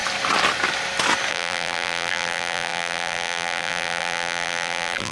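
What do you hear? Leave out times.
A few sharp clicks and knocks of cooking utensils and a wooden bowl being handled, over a steady hiss and faint hum.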